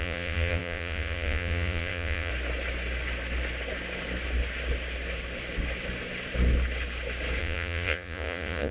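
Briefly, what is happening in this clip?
Mazda MX-5 990S's 1.5-litre four-cylinder engine pulling the car along, heard from the driver's seat with wind and road noise. The engine note rises and falls a few times as the car drives.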